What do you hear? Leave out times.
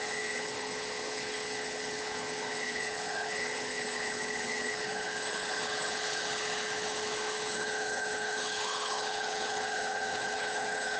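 Hydraulic pump of an RC model excavator running with a steady whine, its pitch stepping up and down a few times as the boom, arm and bucket are worked.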